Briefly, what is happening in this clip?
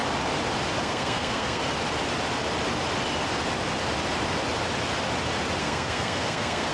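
Steady outdoor background noise.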